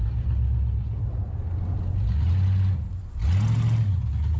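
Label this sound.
truck engine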